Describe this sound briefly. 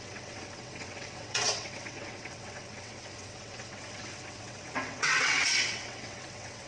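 A metal spatula and ladle clink and scrape against a steel plate and a steel wok as tofu cubes are pushed off the plate into the broth.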